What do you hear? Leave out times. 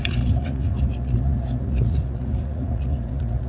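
Balsa sticks and paper handled and pressed onto a cardboard mat, with soft rustling and many small scattered clicks and taps over a low steady hum.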